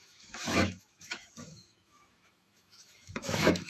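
Tailor's chalk scraped across cloth along a ruler, marking cutting lines: a few short scratchy strokes, the longest about half a second in and another near the end.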